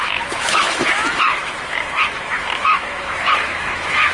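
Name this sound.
animal calls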